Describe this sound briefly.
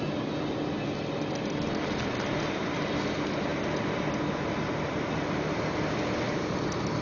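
Steady running noise of a vehicle driving along a road, heard from inside the cabin: a low engine hum under even tyre and road noise.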